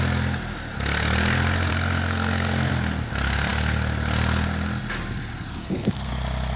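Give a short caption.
Tractor backhoe loader engine revving up and down under hydraulic load as the loader arm lifts a fallen tree trunk, in several loud spells.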